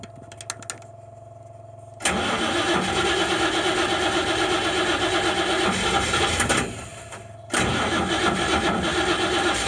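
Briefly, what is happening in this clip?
Cold start of an M29C Studebaker Weasel's six-cylinder flathead engine on choke.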